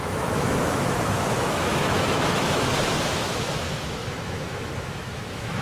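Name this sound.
ocean waves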